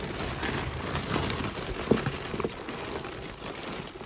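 Grey plastic mailing bag crinkling and rustling as hands squeeze and pull at it, with a sharper click about two seconds in.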